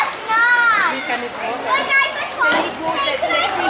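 Several high-pitched girls' voices shouting and calling out over one another in long, arching calls.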